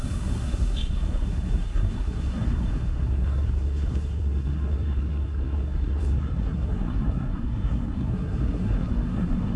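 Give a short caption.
Steady deep vehicle rumble that goes on without a break, with a faint drifting engine hum.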